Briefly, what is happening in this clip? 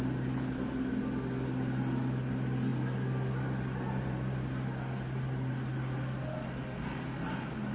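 Aeroflot Boeing 737 jet engines at taxi power, a steady low hum and rumble, muffled as if heard through the terminal glass.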